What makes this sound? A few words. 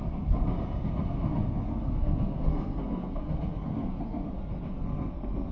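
train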